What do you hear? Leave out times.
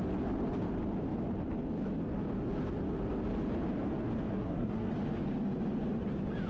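Onboard roller-coaster ride on Kumba, a steel looping coaster. Loud, unbroken wind rush and rumble of the train running along the track.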